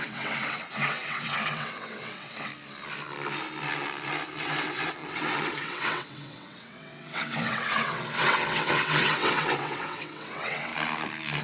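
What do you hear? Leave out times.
Radio-controlled aerobatic model airplane flying: the motor and propeller buzz steadily, the pitch gliding up and down again and again, with louder swells as the plane comes closer.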